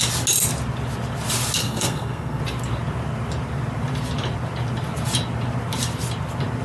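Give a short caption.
Hand ratchet wrench clicking, with metal clinks, as bolts are run into a Snapper mower's drivetrain gear assembly. The clicks come in scattered short groups rather than a steady run, over a low steady hum.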